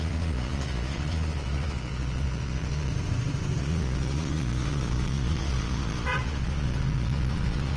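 An engine running steadily with a low rumble, and a single short horn beep about six seconds in.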